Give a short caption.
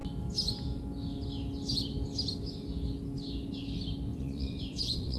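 Songbirds chirping outdoors.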